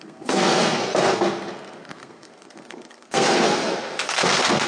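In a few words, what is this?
fireworks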